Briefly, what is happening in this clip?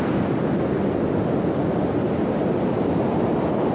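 Ocean surf.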